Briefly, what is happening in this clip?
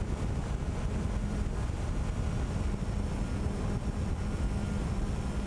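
FPV drone's electric motors and propellers whining steadily over heavy wind rumble on the onboard microphone.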